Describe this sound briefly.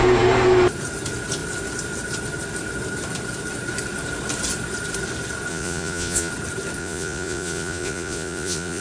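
Pet parrots bathing in water. First a budgie splashes in a steel bowl over a low hum.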